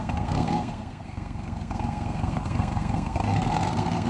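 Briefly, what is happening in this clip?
Cold start of a straight-piped 2.7-litre turbo diesel from a Nissan Terrano, in a 1995 Nissan pickup.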